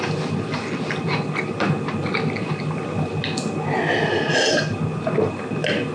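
Mouth sounds of eating and drinking: small clicks of crackers being chewed, then beer being sipped and gulped from a glass about halfway through.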